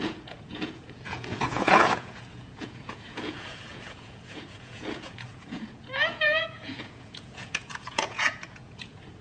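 Close-up chewing and crunching of a ranch-dipped pickle, in short crunchy bites, loudest about two seconds in. A brief high wavering tone comes about six seconds in, and a few light clicks follow.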